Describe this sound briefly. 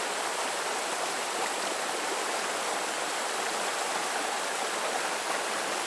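Shallow, boulder-strewn stream rushing over and between rocks in small white-water cascades: a steady, even rush of water.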